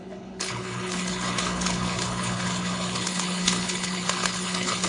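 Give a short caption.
Stick (arc) welding.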